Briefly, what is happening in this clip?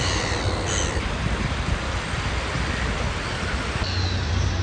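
Gulls calling, in two bouts of repeated calls.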